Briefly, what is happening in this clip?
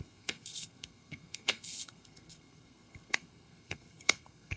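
Hands handling card stock and running a handheld adhesive applicator along it: faint scattered clicks and taps, with a few short scratchy swipes.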